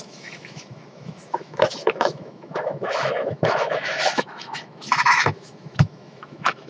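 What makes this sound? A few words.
plastic wrapper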